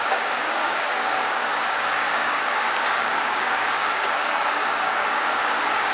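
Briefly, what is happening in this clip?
Steady high-pitched buzz of insects.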